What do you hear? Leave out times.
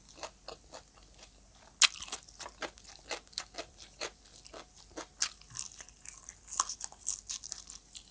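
Close-up chewing and crunching of fish-sauce-fried frog eaten with fresh lettuce leaves: quiet, irregular crisp crunches with a few louder bites.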